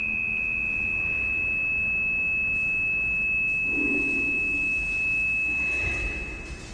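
A single high, pure, steady tone, held at one pitch and fading away near the end.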